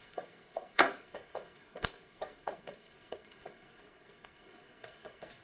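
Dry-erase marker squeaking and tapping against a whiteboard while writing: a string of short strokes, with two sharper taps about a half and one and a half seconds in.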